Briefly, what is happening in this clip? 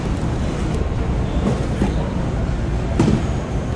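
Cardboard card boxes being handled and unpacked from a case: a handful of scattered knocks, taps and scrapes over a steady low background hum.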